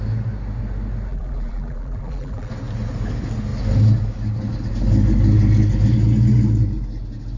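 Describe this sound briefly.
Car engines running as vehicles move slowly past.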